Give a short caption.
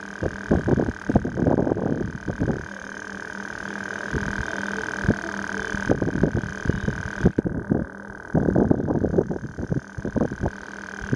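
Handling noise on a compact camera's built-in microphone: irregular low rumbling and thumping, over a steady high hum.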